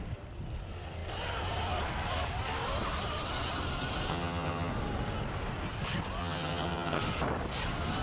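Heavy wind buffeting on the microphone of a stock Sur Ron X electric dirt bike at racing speed, with the electric motor's whine rising and falling in pitch as the throttle is rolled on and off. A couple of brief knocks come through, one just after the start and another near the end.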